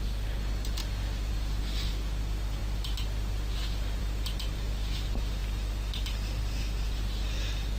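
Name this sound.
mouse click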